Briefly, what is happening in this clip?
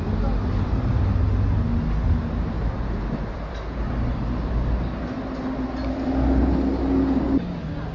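Busy city street ambience.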